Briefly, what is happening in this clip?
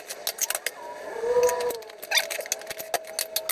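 Plastic meal-prep containers being handled: repeated light clicks, knocks and rattles as their lids are pressed shut and the containers are moved about.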